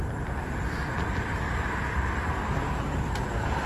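Steady low rumble of vehicle engines running at a street scene, with a few faint ticks.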